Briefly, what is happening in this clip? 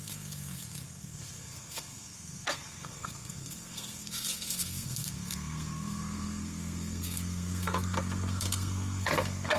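Hand saw cutting through a bamboo pole.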